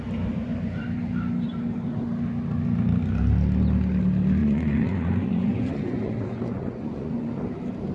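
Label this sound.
vehicle engine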